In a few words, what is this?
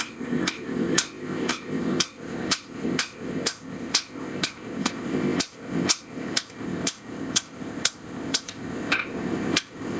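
hammer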